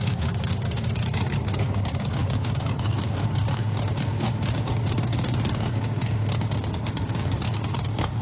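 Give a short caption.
Loud drag-race car engine idling steadily, with no big revs.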